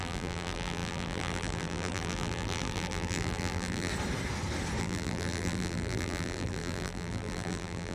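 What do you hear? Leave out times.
Loaded freight train's wagons rolling slowly past, steel wheels clacking over the rails.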